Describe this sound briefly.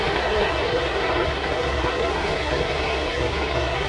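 Low, steady rumble of an approaching diesel freight train.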